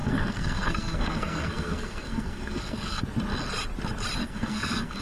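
Spinning reel working against a large hooked muskie, its mechanism making a rapid, ratchet-like ticking.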